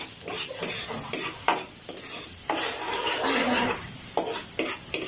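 Minced garlic sizzling in melted butter in a steel wok while a metal spoon stirs it, scraping the pan in repeated strokes.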